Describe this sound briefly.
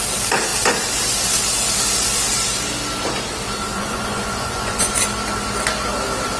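Chopped onions, bell peppers and scotch bonnet pepper sizzling steadily in hot oil in a frying pan on a gas stove.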